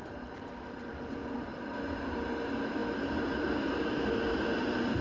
Sound effects > Vehicles
A tram passing by in Tampere, Finland. Recorded on an iPhone 16's built-in microphone. This clip is recorded for the COMP.SGN.120 Introduction to Audio and Speech Processing course project work in Tampere University.
public-transport, city, tram